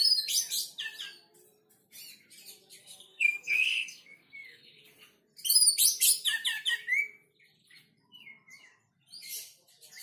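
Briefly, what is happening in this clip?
Oriental magpie-robin singing.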